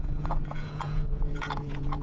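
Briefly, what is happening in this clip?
Hammer tapping a center cap onto a trailer's alloy wheel hub.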